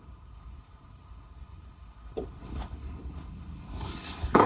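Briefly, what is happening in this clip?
Screwdriver and hands working a GFCI outlet into a metal electrical box: scattered small clicks and scrapes.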